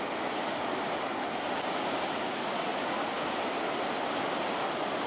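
Tvindefossen waterfall: water cascading down a series of rock steps in a loud, steady rush.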